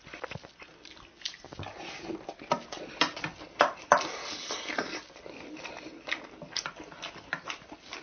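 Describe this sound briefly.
A person chewing and biting mouthfuls of food close to the microphone, with short clicks of a wooden spoon and chopsticks against a steel bowl.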